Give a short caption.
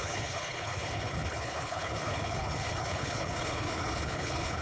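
Boeing 737 twin turbofan engines at takeoff thrust during the takeoff roll and lift-off.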